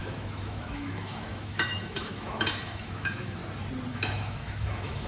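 Metal cutlery clinking and scraping against ceramic plates and bowls, about six sharp clinks over a low steady hum.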